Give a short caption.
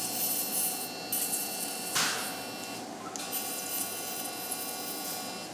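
Steady electrical hum with several faint fixed tones from operating-room equipment.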